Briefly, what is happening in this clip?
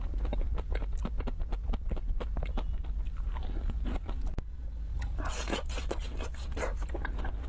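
Close-miked biting and chewing of frozen ice cream bars: a dense run of crisp crunches and mouth sounds.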